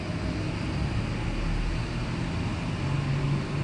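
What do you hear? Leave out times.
Steady low background rumble of indoor room ambience.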